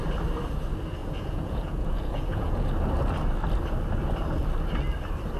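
Car cabin noise while driving slowly over a rough, potholed road: a steady low rumble of tyres and engine.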